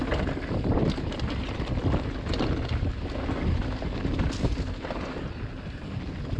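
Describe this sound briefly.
Mountain bike riding down a rocky dirt trail: wind rushing over the action camera's microphone, with tyres on loose gravel and the bike rattling over rocks in frequent sharp knocks.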